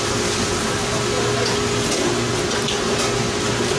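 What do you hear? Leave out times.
Steady indoor hum and hiss with a few scattered clicks and rustles from a camera being carried.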